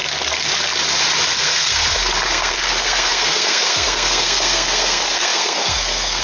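Water splashing and rushing as a two-wheel-drive electric bike's fat low-pressure tyres drive through shallow river water. It is a steady spraying hiss that swells in the middle.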